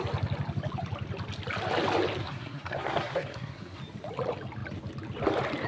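Shallow water splashing and lapping at a fishing boat's hull and the muddy shore, in separate splashes roughly once a second, over a steady low rumble.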